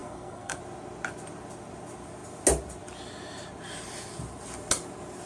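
A Beretta 92 pistol handled against a tan polymer holster on a nylon gun belt as it is put back into the holster: a few light clicks and knocks, the loudest about two and a half seconds in and another about four and a half seconds in, over a steady background hum.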